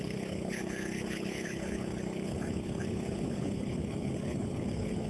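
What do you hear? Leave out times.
Go-kart engine running hard under the driver, its pitch climbing slowly as the kart gathers speed.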